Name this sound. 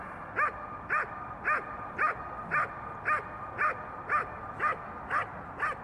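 dog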